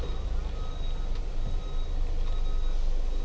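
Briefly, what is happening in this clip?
Mercedes-Benz Sprinter 315 CDI's four-cylinder diesel engine running, heard from inside the cab as a steady low rumble.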